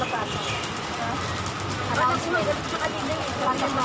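Indistinct chatter of several people talking, with a steady crackling background noise underneath.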